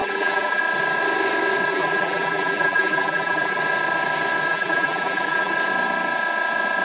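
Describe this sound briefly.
Denford Orac CNC lathe running with its spindle turning, a steady whine of several tones from the machine.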